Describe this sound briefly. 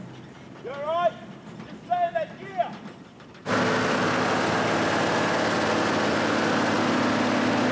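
A few short shouted exclamations over quiet outdoor background, rising and falling in pitch.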